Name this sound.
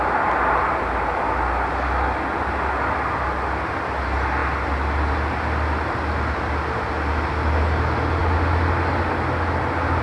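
diesel locomotive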